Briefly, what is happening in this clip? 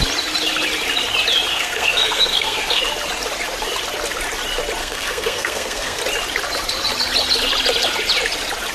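Water trickling steadily into a pond, with small birds chirping in the background.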